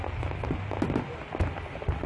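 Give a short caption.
Aerial fireworks display: a string of irregular sharp bangs and crackles from bursting shells over a steady low rumble.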